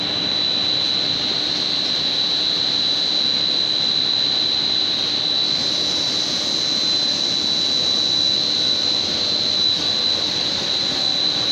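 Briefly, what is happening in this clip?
LD (low-density polyethylene) blown-film extrusion line running: a steady machine drone with a constant high whine.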